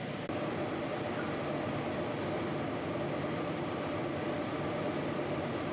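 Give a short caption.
Light-rail train running, heard from inside the car.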